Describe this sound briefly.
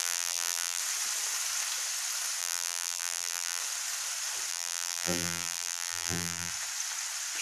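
Water spinach sizzling in hot oil in a wok, a steady frying hiss.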